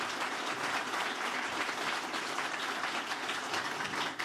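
A large audience applauding with dense, steady clapping.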